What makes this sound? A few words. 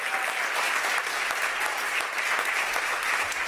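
audience applause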